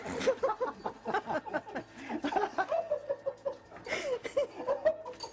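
People laughing hard in quick repeated bursts, with a drawn-out high voice about three seconds in.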